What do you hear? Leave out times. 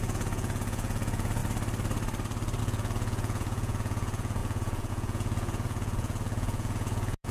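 Royal Enfield Bullet 500's single-cylinder engine running steadily under way, with a deep, even exhaust note.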